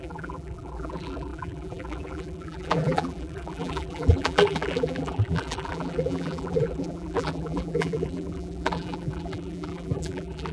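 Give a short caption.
Water splashing and trickling at the boat's side as a hooked fish is reeled in.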